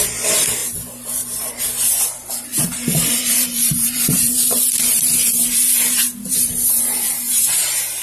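Microfiber cloth rubbing over a stainless steel sink in soft, intermittent wiping strokes, with a couple of light knocks about three and four seconds in.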